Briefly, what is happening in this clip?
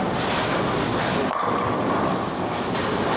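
Bowling-centre din: a bowling ball rolling down the lane over a steady rumble of balls and pins from the other lanes.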